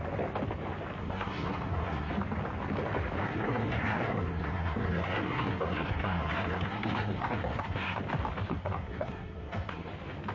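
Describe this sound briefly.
Steady heavy rumbling noise.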